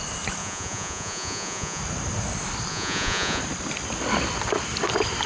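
Steady high-pitched chorus of crickets and other insects. About four and a half seconds in, a few short splashes and sloshes of water as a hand and a released bass go into the shallow creek.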